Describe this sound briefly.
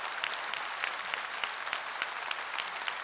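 Seated audience applauding steadily, a dense patter of hand claps.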